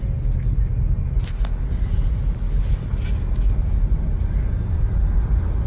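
Skoda car heard from inside the cabin, pulling away gently: a steady low engine and road rumble that grows slightly louder. The throttle is held back by a throttle controller in learner mode, so the car picks up speed slowly.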